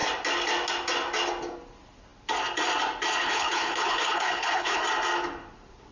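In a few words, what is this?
hex key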